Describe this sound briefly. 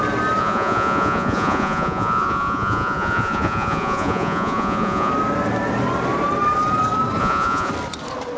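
Police car sirens wailing, several overlapping sweeps slowly rising and falling in pitch, over the driving noise of the moving patrol car.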